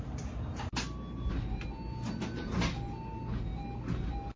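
Background ambience: a steady low hum with scattered clicks and knocks and a few short, faint tones. The background changes abruptly about a second in and again near the end.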